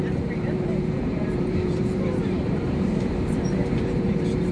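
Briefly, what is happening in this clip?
Airliner cabin noise of an Airbus A321-231 taxiing, heard from a window seat over the wing: a steady rumble with a constant hum from its IAE V2500 engines at low taxi power.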